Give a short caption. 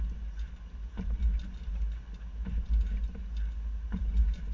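Low rumble of a slowly moving vehicle, heard from a camera at its rear hitch, with scattered light clicks and rattles from a loaded hitch-mounted platform bike rack as it rolls over speed bumps.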